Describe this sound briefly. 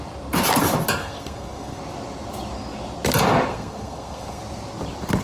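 Duct tape being pulled and torn from the roll and handled.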